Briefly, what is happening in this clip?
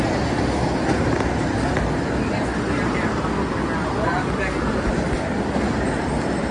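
Busy city street ambience: a steady hum of traffic with indistinct chatter from passing pedestrians.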